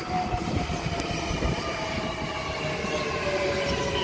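Sydney Trains double-deck electric train moving along the platform close by: low rumble of the wheels with an electric motor whine whose pitch falls slowly and steadily as the train slows.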